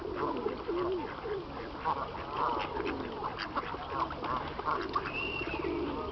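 Ducks calling on the water, a steady run of short quacks and chatter, with one longer thin call about five seconds in.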